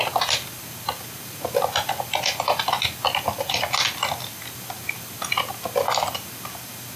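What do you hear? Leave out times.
Typing on a computer keyboard: runs of quick keystrokes broken by short pauses.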